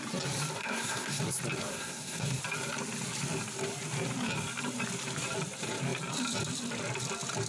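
Powdered kheer mix sliding off a steel tray into a large pot of milk, with scattered clinks and scrapes of metal over a steady hiss.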